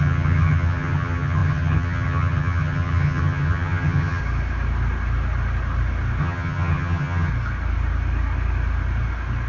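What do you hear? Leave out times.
Steady mechanical hum.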